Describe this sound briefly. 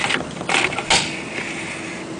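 Plastic sunroof guide-track parts being handled: irregular clicks and knocks over a scratchy rubbing as a new part is slid and pressed along the track.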